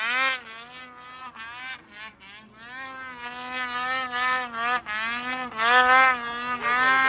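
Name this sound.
snowmobile engine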